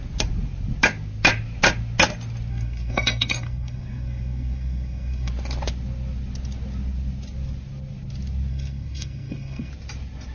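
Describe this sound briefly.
A claw hammer tapping a small metal piece held against a wooden board.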